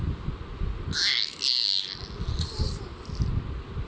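A baby's short high-pitched squeals about a second in, over low uneven rumbling and bumping.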